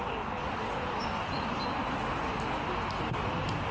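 Outdoor ambience: a steady background rush with a few faint bird chirps, and a single dull thump about three seconds in.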